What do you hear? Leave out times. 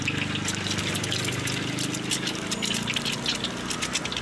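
Eggs deep-frying in hot oil in a wok, a steady sizzle full of fine crackles and pops.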